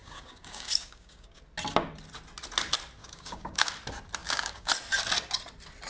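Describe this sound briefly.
Pieces of expanded polystyrene foam (styrofoam) rubbing and scraping against each other as cut scrap is pulled off a block by hand, irregularly, with a few sharp knocks.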